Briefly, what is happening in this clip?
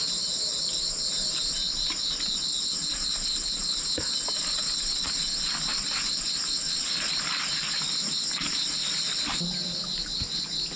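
Dense insect chorus: a steady, high, rapidly pulsing trill, with faint rustles and snaps of leafy branches being handled.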